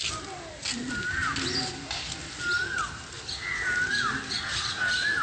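A bird calling over and over, a short whistled note that rises then drops sharply, repeated about once a second.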